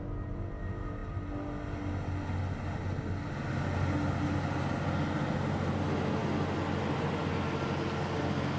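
Case IH Quadtrac tracked tractor running under load, pulling a Horsch disc cultivator through corn stubble. The engine drone mixes with the rattle of tracks and discs, growing louder about three and a half seconds in as it passes close.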